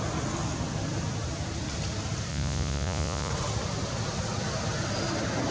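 Steady rushing background noise with a low rumble, swelling slightly near the end.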